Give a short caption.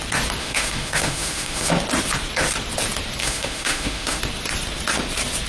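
A deck of oracle cards being shuffled by hand.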